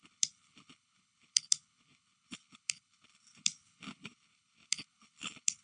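Computer mouse button clicking: about nine short, sharp single clicks at irregular intervals, with near silence between them.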